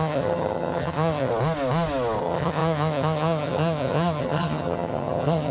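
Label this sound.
RC car engine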